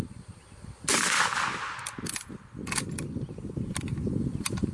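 A single rifle shot from a Lee-Enfield SMLE No. 1 Mk III in .303 British about a second in, ringing out for most of a second, followed by a series of sharp metallic clicks as the bolt is worked.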